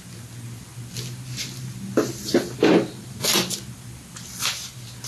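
A few short crisp rustles and taps of rolled paper weaving tubes being handled and bent, clustered between about two and five seconds in, over a faint low steady hum.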